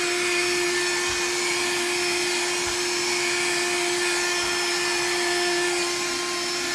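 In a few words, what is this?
vacuum cleaner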